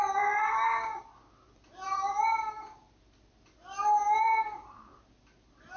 Sound effects > Animals
ANMLCat-Samsung Galaxy Smartphone, CU Sad Meows Nicholas Judy TDC
A sad cat meowing.
cat, meow, Phone-recording, sad